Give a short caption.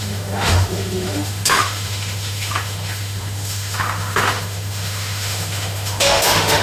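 Bowls, plates and utensils clinking and knocking on a kitchen counter as they are handled and set down.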